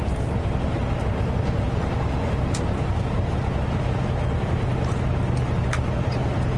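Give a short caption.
Semi-truck's diesel engine running steadily at highway cruise on cruise control, with tyre and road noise, heard from inside the cab.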